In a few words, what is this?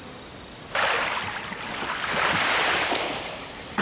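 waves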